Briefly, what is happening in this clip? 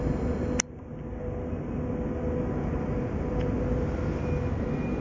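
Steady engine rumble with a constant low hum.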